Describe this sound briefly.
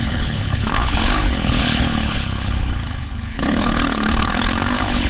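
Yamaha 450 four-stroke motocross bike engine revving hard and backing off again and again while being ridden. Its pitch rises and falls with each burst of throttle, with brief lulls a few times. Wind and rumble on the helmet-mounted microphone sit underneath.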